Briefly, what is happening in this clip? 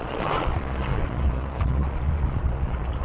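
Water splashing and sloshing around the legs of someone wading through shallow water, with a few louder splashes from strides.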